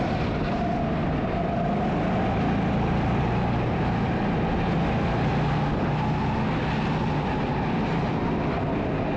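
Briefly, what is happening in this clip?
Rental go-kart running flat out round an indoor track, heard from onboard: a steady motor note that drifts up and down with speed through the corners, over loud road and rushing noise.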